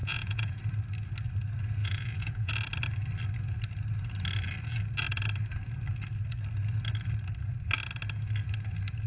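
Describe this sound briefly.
Steady low wind buffeting on a handlebar-mounted camera's microphone while riding a road bike over asphalt. Scattered short clicks and rattles come from the bike and road surface.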